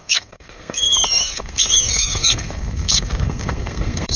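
A rider's kissing and clucking cues to a horse: short sharp clicks, and about a second in two longer squeaky kisses with a wavering pitch. The horse moves off at a lope with dull hoofbeats in the arena dirt.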